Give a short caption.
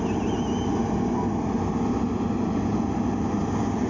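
Single-drum vibratory road roller (LiuGong) running steadily as it compacts the earth and gravel road base, a dense even machine noise.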